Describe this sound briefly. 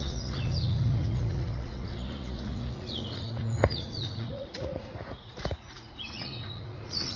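Birds chirping and singing, many short calls coming and going, over a steady low rumble.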